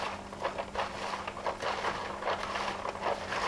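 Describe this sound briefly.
Popcorn being tossed and mixed by a gloved hand in a disposable aluminium foil pan: continuous irregular rustling and scraping of popcorn against the foil.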